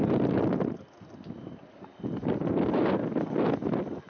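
Aerial firework shells bursting in quick volleys of booms and crackle: one cluster in the first second, then a second, denser cluster starting about two and a half seconds in and running on.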